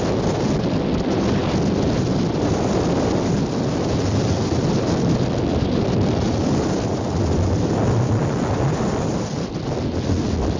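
Wind buffeting the camera microphone: a steady, loud rushing noise.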